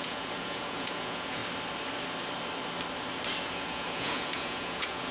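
A flat honing stone rubbed by hand over a machined metal fixture surface to knock down high spots before clamping: several sharp clicks as the stone taps and catches on the metal, and a soft scraping swell about three seconds in, over a steady background hum.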